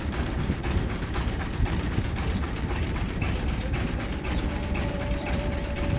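A boat's Dongfeng single-cylinder diesel engine running steadily at idle.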